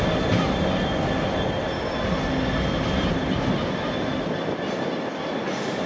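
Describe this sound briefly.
Train moving slowly through a station, its wheels squealing on the rails in thin steady high tones over a rumble.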